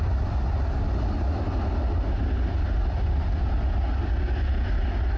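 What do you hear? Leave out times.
Boeing 757 jet engines at take-off power as the airliner accelerates down the runway: a loud, steady roar that eases slightly as it pulls away.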